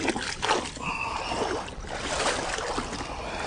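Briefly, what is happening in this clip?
Shallow water splashing and sloshing in irregular bursts as a snook is lowered back into the water by hand for release, with the angler's heavy breathing.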